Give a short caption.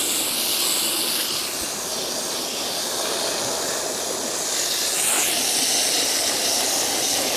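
Garden hose spraying water onto a window air conditioner's fan and coils.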